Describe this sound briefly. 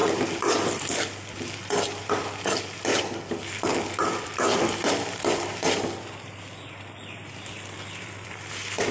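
Spatula stirring and scraping potato cubes and instant noodles frying in a kadai, knocking against the pan many times in busy spells, over a faint frying sizzle and a steady low hum.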